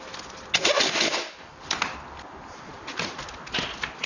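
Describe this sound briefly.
Scattered metal clicks and knocks of hand tools and parts being worked on a car engine during refitting.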